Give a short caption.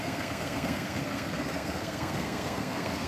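Flash-flooded creek water rushing past, a loud steady rush.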